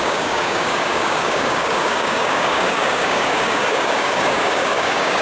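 Small waterfall pouring over limestone ledges into a rock pool, a steady, even rush of falling water.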